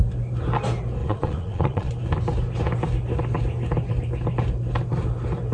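Oven-bake polymer clay rolled under a palm on a stone countertop: soft rubbing with many light, irregular taps and ticks, over a steady low hum.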